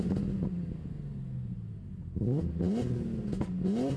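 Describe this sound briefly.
BMW E46 M3's S54 straight-six under hard acceleration.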